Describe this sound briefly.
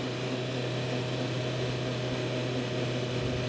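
2021 Honda CBR650R's inline-four engine running steadily on the move.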